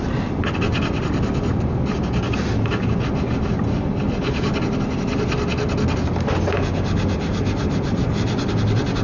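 Colored pencil scratching on black paper in rapid back-and-forth shading strokes, a steady fast rasp.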